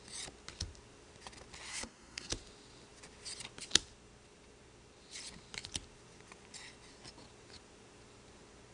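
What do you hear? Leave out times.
Pokémon trading cards sliding against each other as a hand-held stack is flipped through: short, irregular swishes and flicks of card stock.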